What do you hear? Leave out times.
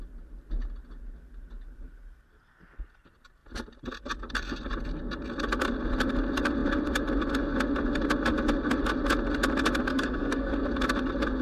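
Wind rushing over a bicycle-mounted camera's microphone, with tyre rumble on pavement and frequent rattling clicks from bumps.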